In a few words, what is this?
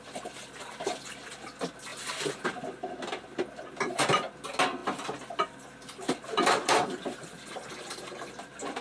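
water tap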